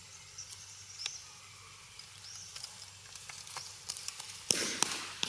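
Scattered rustles and scuffs of macaques moving over dry leaves and dirt, with a louder burst of scuffling about four and a half seconds in. A short rising chirp recurs faintly in the background.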